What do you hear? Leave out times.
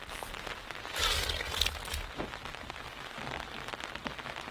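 Steady rain falling in a leaf-littered forest, a constant even hiss.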